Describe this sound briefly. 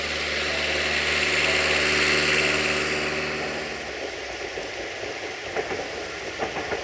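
Siemens Desiro diesel multiple unit's engine running.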